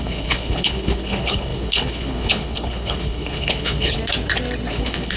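A person chewing food, with scattered short mouth clicks and smacks at an irregular pace and a small cluster of them about three and a half seconds in.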